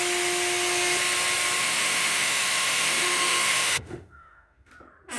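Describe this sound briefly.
Table-mounted router running at speed with a bearing-guided flush-trim bit while a plywood piece is fed around it to trim its edge: a loud, steady high whine.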